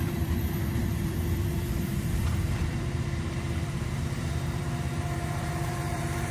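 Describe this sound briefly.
A freight train's cars rolling past with a steady low rumble and rail noise.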